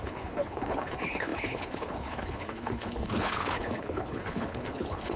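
Hooves of a pair of horses clip-clopping as they pull a carriage along a snowy track, an irregular run of soft knocks over a steady low rumble. A brief louder rush of noise comes about three and a half seconds in.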